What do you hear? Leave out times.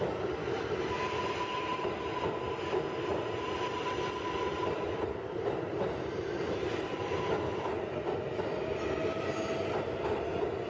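New York City Subway R142A train pulling out of the station.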